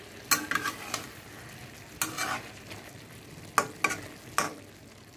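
Metal spatula stirring ridge gourd and potato pieces in a kadai, scraping against the pan in about five sharp strokes with pauses between them. The vegetables sizzle quietly in the oil between strokes.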